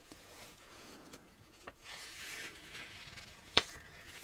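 Paper pages of a small old paperback guidebook turned by hand: a soft papery rustle as the page slides over, then one sharp crisp flick of the page near the end.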